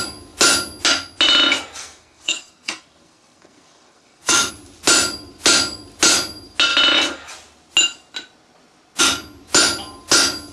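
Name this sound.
forging hammer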